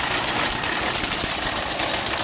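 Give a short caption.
John Deere tractor engine running steadily while it pulls a corn binder, with the binder's chains and gears clattering as it cuts corn stalks and ties them into bundles.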